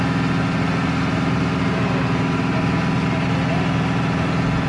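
A motor-vehicle engine idling steadily, an unchanging low hum.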